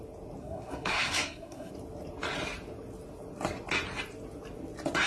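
Metal spoon stirring a thick tomato and pepper sauce in a stainless steel pot, scraping along the pot in a few separate strokes, with two quick clinks past the middle. The scraping is the spoon working the bottom so the thickening sauce doesn't stick.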